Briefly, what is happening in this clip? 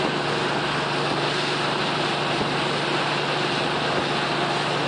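A boat's engine running steadily with a constant low hum, under a steady rush of water and wind.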